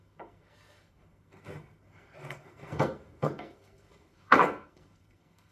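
Hand chisel paring wood, cleaning a last bit of waste in a bridle-joint slot: a series of short scraping cuts, the loudest about four seconds in.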